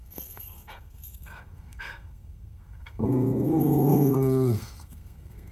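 Miniature schnauzer giving one low grumbling growl of about a second and a half, starting about three seconds in and dipping in pitch as it ends. It is a watchdog's warning grumble at joggers passing outside.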